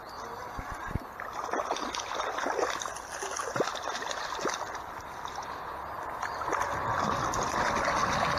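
Hooked trout splashing and thrashing at the surface of a shallow stream as it is reeled in, irregular sharp splashes over the steady rush of flowing water, which grows louder in the second half.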